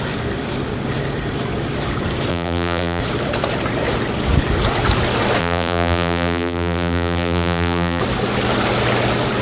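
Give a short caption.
Wind buffeting the microphone and sea water washing against concrete breakwater tetrapods, under a steady low engine hum from a boat on the water.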